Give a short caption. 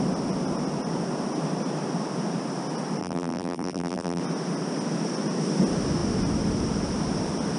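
Ocean surf washing in the shallows close to the microphone: a steady rush of breaking whitewater that swells and eases.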